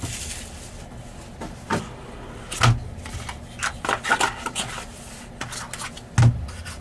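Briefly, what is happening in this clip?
Cardboard card box being opened and a card in a hard plastic case taken out and set down: irregular taps and knocks with a brief scrape of cardboard.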